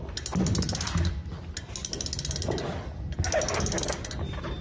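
Rapid ratchet-like clicking in three bursts of about a second each, with a single knock about half a second in.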